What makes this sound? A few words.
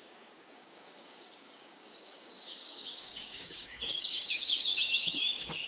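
bird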